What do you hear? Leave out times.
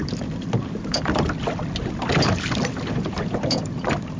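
Water splashing and dripping as a fishing longline is pulled hand over hand out of the sea over a small boat's side, with short sharp splashes and clicks throughout.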